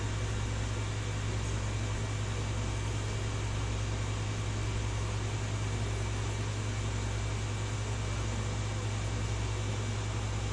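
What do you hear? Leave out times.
Steady low mechanical hum with an even hiss behind it, like a fan or other machine running constantly in the room.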